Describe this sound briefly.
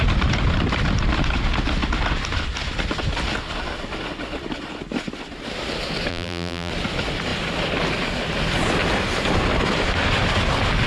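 Wooden German Luge 115 toboggan sliding down a snow run: a continuous rumbling scrape of its runners over the packed snow, with wind buffeting the microphone.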